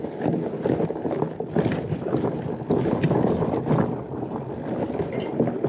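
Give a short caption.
Pole Taiga fatbike riding over rough forest trail: a steady rolling rumble from the fat tyres with frequent irregular knocks and rattles.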